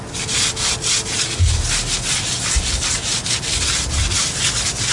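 Hand brush scrubbing back and forth on the reflector and painted steel at the rear of a ready-mix concrete truck, a steady run of rubbing strokes that works a concrete remover into the crust, since the remover only works while it is brushed. A low thump about one and a half seconds in.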